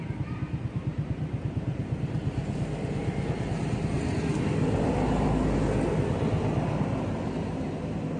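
A motor vehicle's engine running with a low, pulsing hum. It swells louder around the middle and eases off near the end.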